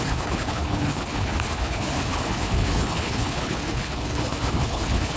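Shallow river flowing over rocks: a steady rushing hiss, with one brief click about one and a half seconds in.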